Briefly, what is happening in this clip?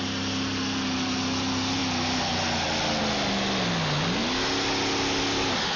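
Diesel 4WD pickup truck pulling a sled at full throttle.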